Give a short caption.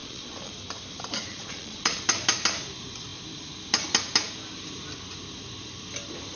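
A wooden rolling pin rolls chapati dough on a wooden board, clicking and knocking in short quick runs.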